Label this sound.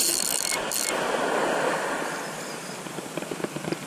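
fishing reel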